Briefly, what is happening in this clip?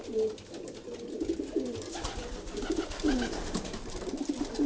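Several racing pigeons cooing, short rising-and-falling coos overlapping one another all through: courtship cooing of birds pairing up in the breeding loft.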